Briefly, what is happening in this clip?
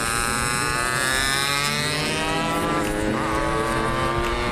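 Yamaha RX-King's 135 cc two-stroke single-cylinder engine accelerating on the road.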